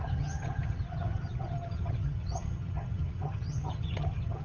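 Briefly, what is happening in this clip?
A cat chewing and crunching a chicken thigh bone in faint rapid ticks.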